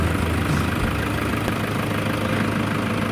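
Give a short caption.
Toyota Hilux pickup driving slowly past on a gravel track.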